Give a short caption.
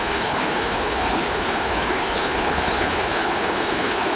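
Shallow, rocky mountain stream rushing steadily over stones: an even, continuous hiss and splash of fast water.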